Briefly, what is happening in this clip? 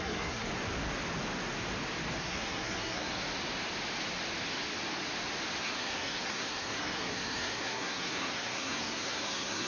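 Hailstorm.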